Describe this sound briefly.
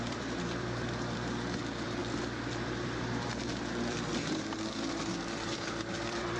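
Battery-powered cordless lawn mower running steadily, its electric motor humming and its blade cutting dry grass and weeds, with scattered ticks from debris.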